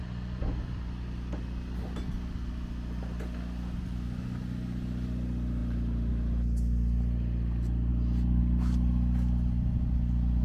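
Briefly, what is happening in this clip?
Turbocharged Toyota Yaris 1.5 with the 1NZ-FE four-cylinder and a K04 turbocharger, idling steadily.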